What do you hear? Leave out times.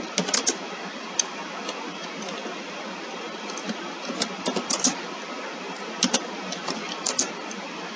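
Typing on a computer keyboard: irregular keystrokes in short runs with pauses, a few strokes louder than the rest.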